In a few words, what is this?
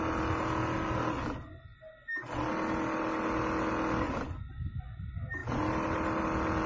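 sewing machine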